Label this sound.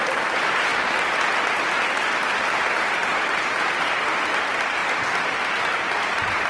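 audience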